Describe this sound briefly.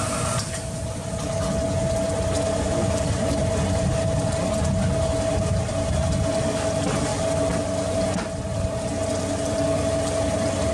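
Pressure washer running, its pump whining steadily under a constant hiss of water spray as it rinses soap foam off an engine bay. The whine shifts in pitch at a few sharp clicks, the trigger being squeezed or released.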